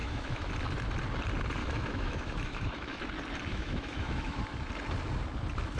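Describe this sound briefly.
Wind rushing over the microphone over the steady rumble of a mountain bike riding a dirt trail, with many small knocks and rattles throughout.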